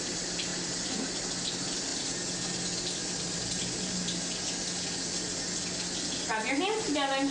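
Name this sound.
water tap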